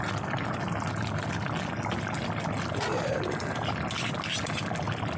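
Beef caldereta sauce simmering in an aluminium pan while a metal spoon stirs through it, with a few light clicks and scrapes of the spoon against the pan past the middle.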